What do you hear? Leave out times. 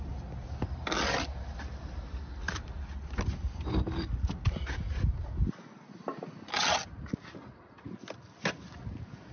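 Steel brick trowel scraping and spreading mortar along the top of a brick wall, in a string of short scrapes at irregular intervals, as bricks are bedded into the mortar.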